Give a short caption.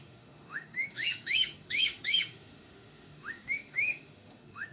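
Indian ringneck parakeets calling: short, sharp, upward-sweeping chirps in quick runs of three to six.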